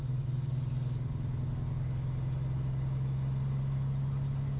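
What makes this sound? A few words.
truck engine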